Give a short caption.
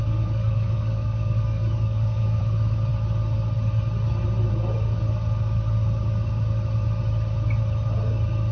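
Gas fireplace burning.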